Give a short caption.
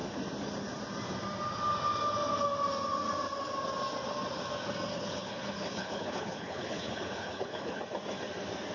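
Freight train cars, tank cars among them, rolling past close by: a steady dense rumble and clatter of steel wheels on rail.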